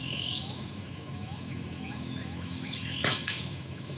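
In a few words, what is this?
air rifle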